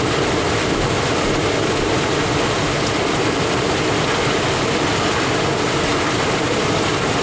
Trehörningsjö, utanför vattenkvarnen - Outside the watermill
Outside the old watermills inlet of the waterstream. Recording from soundwalk during World Listening Day, 18th july 2010.